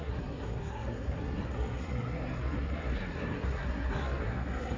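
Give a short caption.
Steady city street noise: a continuous low rumble of traffic with no single event standing out.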